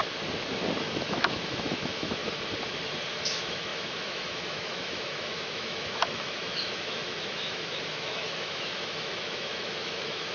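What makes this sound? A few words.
machinery hum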